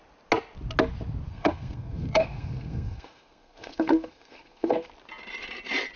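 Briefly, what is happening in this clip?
Hand woodworking on timber.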